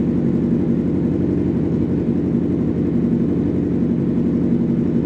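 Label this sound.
motorcycle engine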